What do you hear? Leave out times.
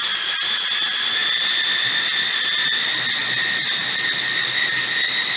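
Countertop electric food processor running, chopping chunks of avocado.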